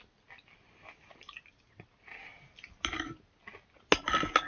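Chewing a mouthful of Oatmeal Crisp cereal in milk: soft, scattered crunches with louder bursts of crunching near three and four seconds in, and a sharp click of the spoon in the ceramic bowl just after four seconds.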